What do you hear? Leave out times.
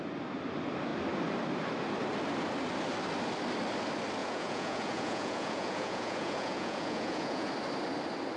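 E2 series Shinkansen passing through the station at high speed.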